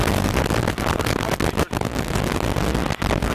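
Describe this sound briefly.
Ford Escort RS1800's fuel-injected BDA four-cylinder engine running hard under load, heard from inside the cockpit and heavily distorted with crackle.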